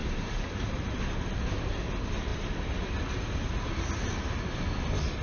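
Freight train of covered hoppers and boxcars rolling past close by: a loud, steady noise of steel wheels on rail.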